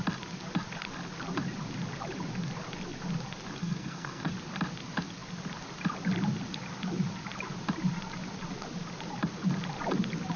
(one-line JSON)
{"title": "Pušyno g., Utena, Lithuania - Heartbeat of Nature", "date": "2018-12-15 14:02:00", "description": "Heartbeat of Nature", "latitude": "55.52", "longitude": "25.63", "altitude": "127", "timezone": "Europe/Vilnius"}